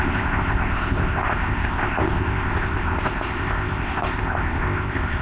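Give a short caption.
Hiss and steady low mains hum of an old optical film soundtrack.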